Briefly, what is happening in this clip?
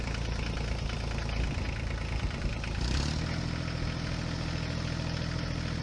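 Small electric motor of a DIY toy tractor's post-hole auger running with a steady whir.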